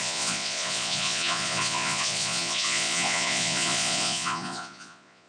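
Sink tap running, water splashing as items are rinsed under the stream; the flow stops about four and a half seconds in, followed by a short click near the end.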